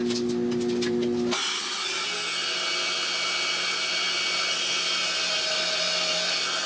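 Portable bandsaw mounted on a stand cutting a flat steel bar: a steady, hissy saw run that starts abruptly about a second in and cuts off just before the end. Before it, a steady low hum.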